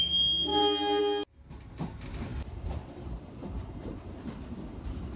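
A station officer's departure whistle, rising in pitch and then held, joined a little under half a second in by a train horn sounding in answer; both cut off abruptly after about a second and a half. Then a train running along the track, a steady low rumble with clicks from the wheels.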